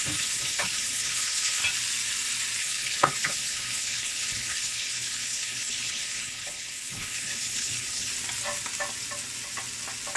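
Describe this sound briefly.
Food frying in oil in a nonstick frying pan, a steady sizzle, with a wooden spatula scraping and knocking against the pan as the food is stirred and turned.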